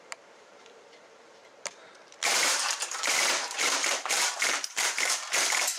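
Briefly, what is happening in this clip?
Umarex Steel Storm CO2 BB gun firing full auto: two long strings of rapid pops.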